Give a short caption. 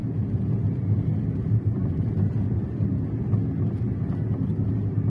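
Steady low rumble of engine and road noise heard from inside the passenger cabin of a moving vehicle.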